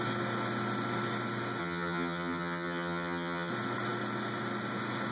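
Steady low electrical hum under a faint even hiss, with no other sounds.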